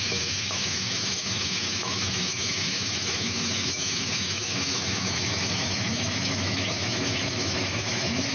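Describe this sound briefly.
Potato wedges and green vegetable pieces sizzling steadily as they fry in oil in a metal kadai, turned with a metal spatula.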